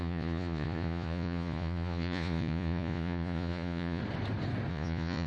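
Truck's diesel engine running with the cab rattling and clattering steadily, heard from inside the cab as the truck drives over railway tracks.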